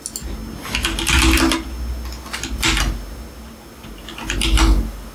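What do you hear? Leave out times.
Computer keyboard keys clicking in short clusters of a few keystrokes.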